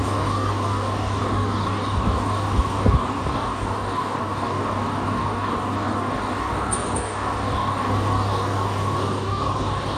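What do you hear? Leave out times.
Steady electric fan hum from a shop-doorway air curtain.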